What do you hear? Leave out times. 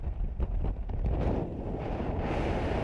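Rushing wind buffeting a helmet camera's microphone under a just-opened ram-air parachute canopy: a loud, gusty, low rumble.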